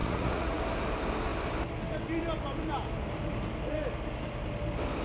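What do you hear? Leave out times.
A bus engine idling steadily, a low even hum, with faint voices in the background.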